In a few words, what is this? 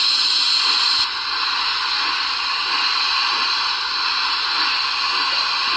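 steam hiss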